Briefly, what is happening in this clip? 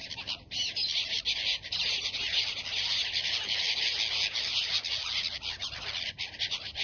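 A flock of gulls calling all at once.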